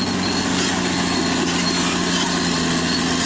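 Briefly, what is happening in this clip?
Caterpillar D6R XL bulldozer's diesel engine running hard close by, its note dipping and recovering several times as the machine pushes into the bank, with the clatter of its steel tracks.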